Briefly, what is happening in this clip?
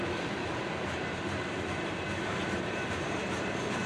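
Coal train's gondola cars rolling past, a steady rumble of steel wheels on the rails with thin, steady high-pitched ringing over it.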